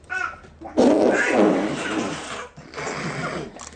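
A man blowing raspberries against a baby's tummy: a long spluttering raspberry about a second in, then a shorter one near the end.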